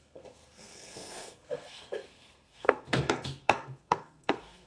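A kitchen knife chopping through soft lasagna in a glass baking dish, with a quick run of sharp taps from about three seconds in as the blade strikes the dish. A brief soft rustle comes about a second in.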